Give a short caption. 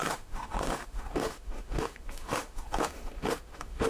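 Close-up crunching of hard ice cubes coated in matcha powder being bitten and chewed, a dense run of sharp cracks going on continuously.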